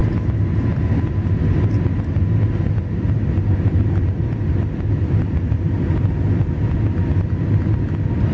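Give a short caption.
Airbus A320 cabin noise on approach: a steady deep rumble of engines and airflow, with a faint steady whine that drifts slightly lower in pitch.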